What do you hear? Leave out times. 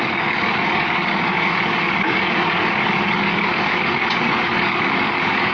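Diesel engines of a Hyundai wheeled excavator and a farm tractor running steadily while the excavator loads sand into the tractor's trolley.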